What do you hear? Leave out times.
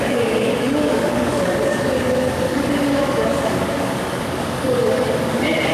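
Diesel multiple unit running at a station platform, its engine and machinery giving a steady drone with shifting pitched tones under the echo of the train shed.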